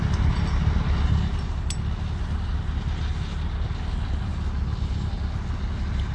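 An engine idling with a steady low rumble, with wind noise on the microphone. A single sharp click about two seconds in.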